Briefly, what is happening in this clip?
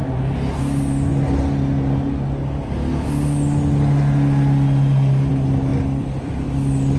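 Dodge Neon SRT-4's turbocharged four-cylinder engine and road noise heard from inside the cabin while cruising, a steady drone whose pitch steps briefly a few times.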